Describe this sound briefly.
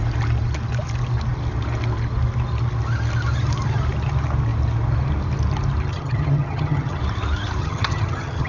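Wind rumbling on a phone's microphone at the water's edge, with small waves lapping against the shore rocks.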